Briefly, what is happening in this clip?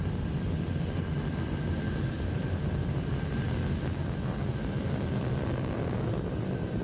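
Terran 1 rocket's first-stage engine cluster during ascent: a steady low rumble, with a faint steady high tone over it.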